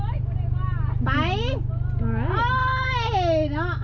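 A person's high-pitched, drawn-out wordless vocal sounds, the longest held for about a second and a half near the end. Under them runs the steady low hum of a car's engine heard inside the cabin.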